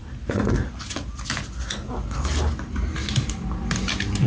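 Baseball trading cards being flipped through and slid against each other in the hands, small light clicks and rustles of the card stock.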